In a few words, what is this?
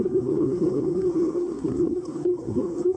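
water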